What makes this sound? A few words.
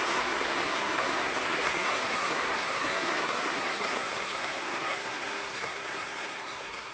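audience applause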